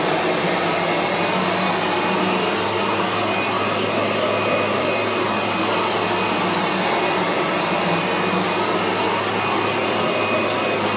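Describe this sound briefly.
Kirby G3 upright vacuum running steadily with its buffing head fitted, polishing a freshly waxed laminate floor; a continuous motor noise whose tone wavers slowly.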